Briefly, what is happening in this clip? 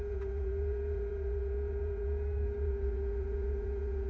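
Liebherr 311 wheeled excavator heard from inside its cab: the diesel engine running under a steady whining tone as the boom and bucket work.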